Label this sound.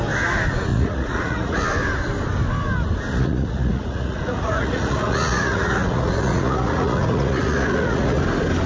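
crow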